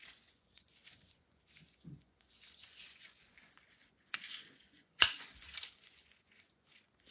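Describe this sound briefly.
Handling noise from gloved hands working a Taurus TX22 .22LR pistol magazine.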